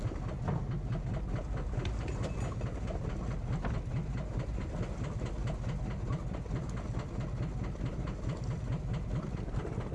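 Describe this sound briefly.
Boat engine running steadily at a constant speed, a loud low drone with a fast even rhythm.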